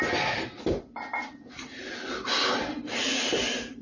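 A man breathing hard, three long, heavy breaths, while winded from grip and strength training. A short knock comes about a second in.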